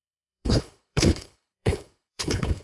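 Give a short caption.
Footsteps crunching on loose gravel, about six steps in short separate bursts.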